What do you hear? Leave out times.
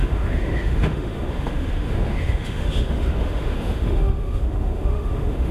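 Diesel engines of heavy earthmoving machinery running steadily.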